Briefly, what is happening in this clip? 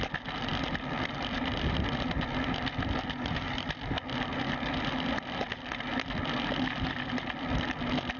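Wind buffeting the microphone of a bicycle-mounted action camera at about 20 mph, a steady loud rush with gusty low rumble, mixed with road and tyre hum from the racing bikes.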